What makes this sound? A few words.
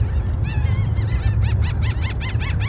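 gull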